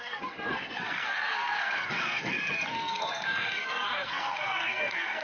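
Football spectators and sideline players yelling and cheering during a play, many voices overlapping. The shouting swells about half a second in and stays up.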